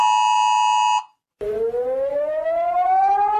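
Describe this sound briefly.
iPhone emergency alert tone.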